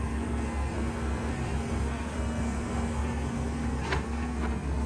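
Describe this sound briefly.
Caterpillar 320D excavator's diesel engine running under load with a loud, steady low rumble and a steady whine while the arm and bucket work.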